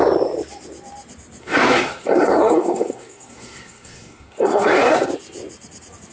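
Pencil lead scratching on paper while shading in a drawing, in a few short bursts a couple of seconds apart.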